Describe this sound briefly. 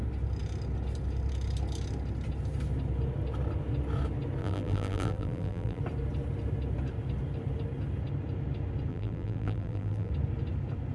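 Semi-truck's diesel engine idling, a steady low rumble heard from inside the cab while the truck is stopped.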